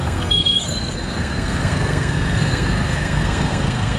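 Steady road traffic noise from a busy street, with vehicle engines running, and a brief high-pitched tone about half a second in.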